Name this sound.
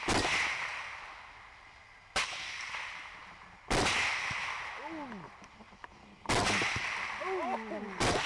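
rifle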